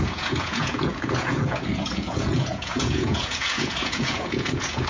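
A puppy eating dry kibble from a bowl, with quick irregular crunching and chewing and snuffling at the food.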